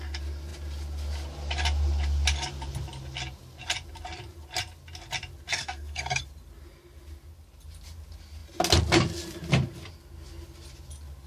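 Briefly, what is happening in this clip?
Small metal fittings (bolts, nuts and washers) clinking and clicking against each other and against wooden parts as a homemade lathe's tailstock screw assembly is handled and taken apart. There are many light clicks.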